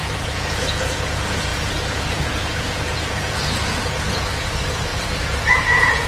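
Aquarium filter pump running: a steady low hum with water trickling and pouring back into the tank.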